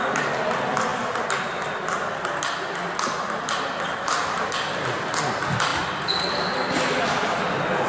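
Table tennis balls ticking irregularly off bats and tables in a large hall, over a murmur of voices. There is one brief high squeak about three-quarters of the way through.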